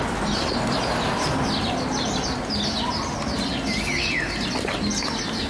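Small birds chirping busily: many short, high, falling chirps, one after another, with a brief lower warble about three and a half seconds in. A couple of sharp knocks sound near the end.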